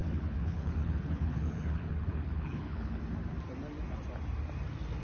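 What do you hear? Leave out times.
Steady low rumble of road traffic and car engines.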